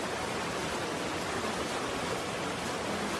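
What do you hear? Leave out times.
Steady rushing of a strong rapid and waterfall pouring over boulders.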